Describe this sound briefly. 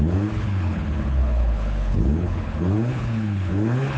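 Mazda Miata (NB) four-cylinder engine heard through a Roadster Sport 3 exhaust with no muffler baffle.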